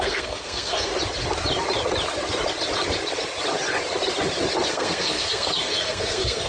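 A cow being milked by hand, the squirts of milk going into a steel pail, with small birds chirping over and over.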